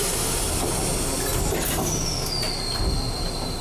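Kyoto Randen (Keifuku) tram slowing to a stop at a station, with a broad hiss and a high whine that falls in pitch over the last second or so as it decelerates. There is a single knock about two seconds in.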